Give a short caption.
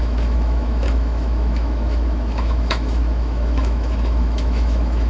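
A steady low hum with a few faint, short clicks and taps scattered through it.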